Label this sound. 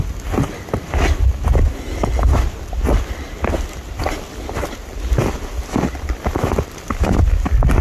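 footsteps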